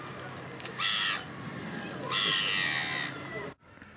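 A bird calling twice with harsh, caw-like calls: a short one about a second in and a longer one about two seconds in, over steady background noise that cuts off suddenly just before the end.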